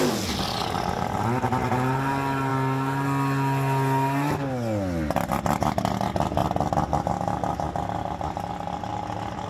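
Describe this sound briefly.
Twin-turbo Camaro drag car doing a burnout.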